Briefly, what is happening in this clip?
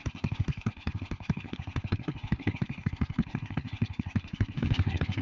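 Small motorcycle engine running as the bike is ridden over a rough dirt track, heard from on board.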